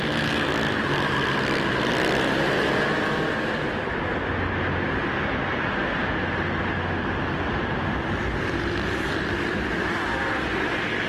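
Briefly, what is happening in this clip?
Several supermoto quad bikes racing together, their engines running hard with revs rising and falling as riders accelerate and back off.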